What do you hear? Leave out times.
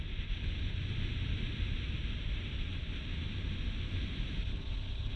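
Wind rushing and buffeting over the microphone of a riding motorcycle, with the motorcycle's engine running steadily underneath.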